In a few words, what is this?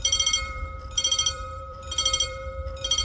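level-crossing bell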